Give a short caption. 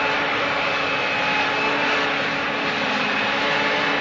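Gleaner S77 combine harvesting corn.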